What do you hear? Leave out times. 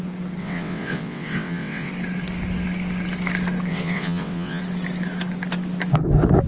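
Handling and casting of a spinning rod and reel close to the camera.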